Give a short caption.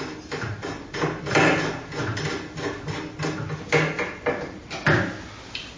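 A hand screwdriver driving screws into the top of a black metal wire document-tray frame, making a run of irregular clicks and small metal rattles as the screws are turned and the frame shifts.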